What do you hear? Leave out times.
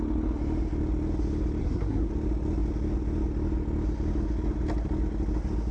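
Kawasaki Ninja H2's supercharged inline-four engine running loudly at a steady pitch.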